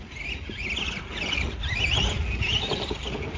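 Electric motor of a 4x4 Granite RC monster truck whining in quick rising and falling glides as the throttle is worked, over a low rumble as it drives across grass.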